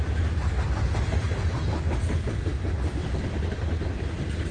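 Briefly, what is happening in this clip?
Norfolk Southern diesel locomotive approaching and passing at the head of a loaded coal train. A low rumble grows steadily louder.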